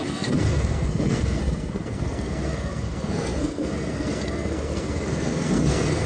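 Motorcycle engine starting about half a second in, then running, with a short rev near the end as the bike moves off.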